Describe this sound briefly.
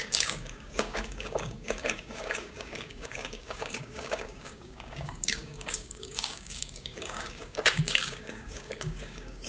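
Close-up eating sounds: biting and chewing a slice of pizza topped with waffle fries, melted cheese and ham, with irregular sharp crunches throughout.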